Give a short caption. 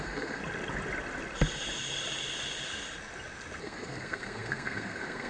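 Scuba regulator breathing heard underwater.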